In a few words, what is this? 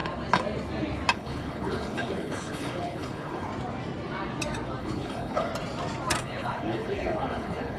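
serving utensils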